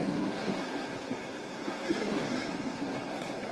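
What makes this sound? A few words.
surf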